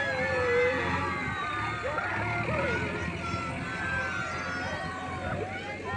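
Diesel engine of a JCB backhoe loader running steadily, with people's voices over it.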